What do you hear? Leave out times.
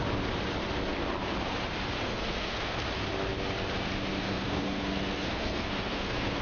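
Steady loud rush of turbulent white water in the river below the falls, unbroken throughout, with a faint low hum beneath it.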